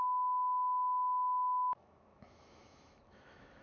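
A steady 1 kHz censor bleep, laid over a swear word, for about the first two seconds, then it cuts off abruptly to faint background hiss.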